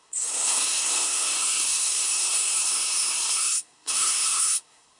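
Cordless drill boring a hole into the plywood base of a weight-bench pad. It runs steadily for about three and a half seconds, stops, then runs again briefly.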